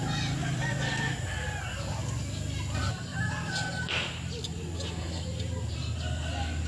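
A rooster crowing, with one sharp click about halfway through.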